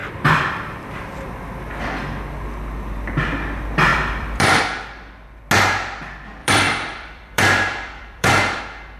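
Hammer blows on a heavy truck driveshaft's universal-joint yoke, knocking the worn cross's bearing cups out. There is one blow about half a second in, then from about halfway a steady run of ringing metal strikes, roughly one a second.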